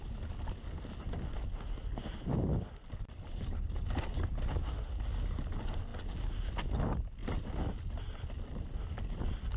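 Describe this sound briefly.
Wind buffeting the helmet or chest camera's microphone as a mountain bike descends a dirt singletrack. Tyres roll on the dirt and the bike rattles, with frequent short knocks over roots and bumps.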